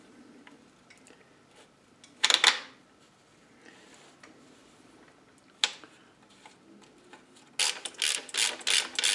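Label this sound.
ratchet wrench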